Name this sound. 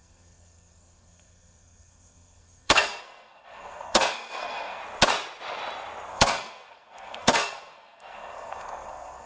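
pistol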